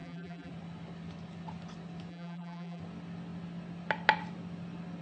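Spoons clicking against the inside of a mortar three times, twice in quick succession about four seconds in and once more near the end, over a steady low hum.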